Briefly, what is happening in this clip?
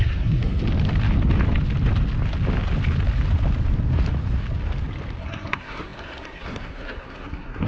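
Wind buffeting the camera microphone, a loud low rumble.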